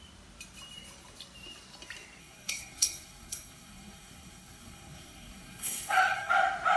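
A small dog barking three times in quick succession near the end, after a few light clinks about three seconds in.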